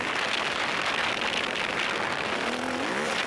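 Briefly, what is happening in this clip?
Dirt bike engine running under load while riding, its pitch repeatedly rising and falling as the throttle is worked and gears change, over a steady rush of noise.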